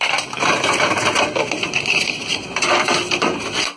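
Rapid, irregular clicking, rattling and scraping of hands working inside a steel desktop PC case, tugging at a stuck IDE ribbon-cable connector. The handling stops abruptly near the end.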